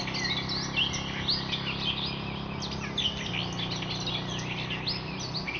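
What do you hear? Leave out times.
Birds chirping over a steady insect trill and a low hum, in an outdoor nature ambience.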